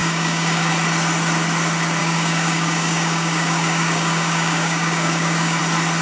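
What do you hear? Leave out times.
Hot air rework station blowing steadily onto a circuit board: a constant airy rush over a steady hum. The hot air is reflowing the solder under a tiny replacement connector so that it seats itself on its pads.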